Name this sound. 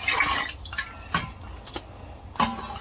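pouring liquid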